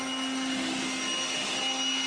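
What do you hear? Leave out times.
Cordless battery-powered jet fan leaf blower running steadily: a loud rush of air over a steady high motor whine.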